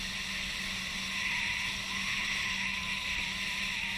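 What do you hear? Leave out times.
Small motor craft running steadily at speed over open water, its engine a constant drone under rushing spray and wind on the microphone.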